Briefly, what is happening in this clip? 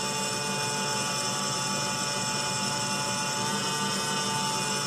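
Electric stand mixer running at high speed, its wire whisk beating eggs, a steady motor whine.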